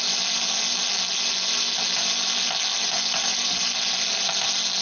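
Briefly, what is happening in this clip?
Antique Edwards high-frequency coil running, its spark gap crackling in a loud, steady buzz with a low hum beneath.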